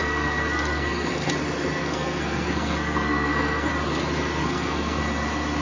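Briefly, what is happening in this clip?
Hoover Convertible U4101 upright vacuum cleaner running on carpet.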